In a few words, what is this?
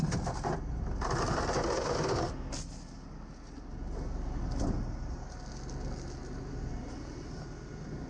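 chain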